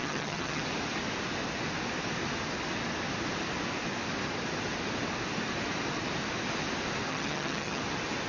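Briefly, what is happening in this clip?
Whitewater of a wide, low river waterfall pouring over its lip, a steady, even rush of noise.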